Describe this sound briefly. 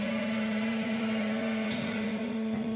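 MACC Special 315 A horizontal metal band saw running, its motor and drive giving a steady hum.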